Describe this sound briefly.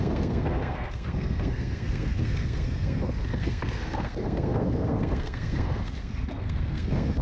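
Wind rushing over an action camera's microphone as a mountain bike rolls fast down dry dirt singletrack, with steady tyre noise and frequent clatter and knocks from the bike over bumps.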